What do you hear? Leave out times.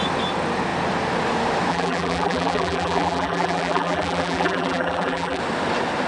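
Heavy diesel earthmoving machinery (hydraulic excavators and dump trucks) running steadily, with a steady whine over the engine noise.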